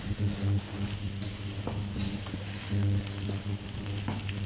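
Sliced mushrooms frying in a nonstick pan, stirred with a wooden spoon, with scattered short taps and scrapes of the spoon against the pan. A steady low hum runs underneath.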